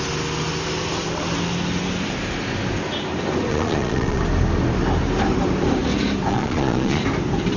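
Heavy Ashok Leyland truck hauling a long wind-turbine tower on a multi-axle trailer passing close by: its diesel engine hums steadily, then a low rumble of engine and wheels grows louder about three and a half seconds in. A faint high whine rises and falls over it.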